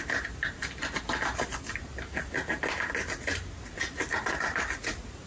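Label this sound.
slime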